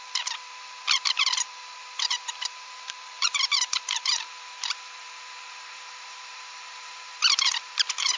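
Scissors snipping through the French lace base of a hairpiece, in short runs of quick, crisp cuts with pauses between; the busiest run comes near the end. A faint steady hum runs underneath.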